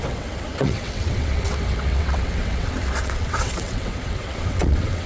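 A car running with a steady low rumble, broken by a couple of sharp knocks, the loudest near the end.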